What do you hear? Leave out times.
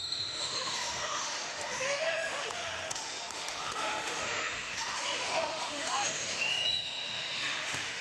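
Basketball game in a gymnasium: a ball bouncing on the hardwood court, short high sneaker squeaks, and the voices of spectators and players calling out throughout.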